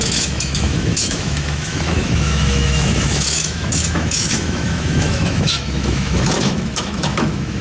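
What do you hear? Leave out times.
Demolition excavator's diesel engine running steadily under load while the Indeco ISS 10/20 hydraulic jaws crunch into the rim of a rusted tank, with repeated sharp cracks and snaps of breaking material.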